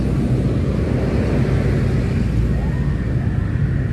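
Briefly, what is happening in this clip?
City road traffic: a steady low rumble of engines and tyres.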